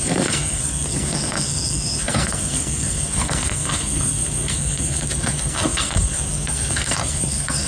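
Knife and fork clicking and scraping faintly against a tray as a grilled steak is cut, over a steady high-pitched insect trill.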